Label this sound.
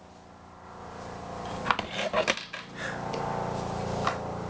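makeup containers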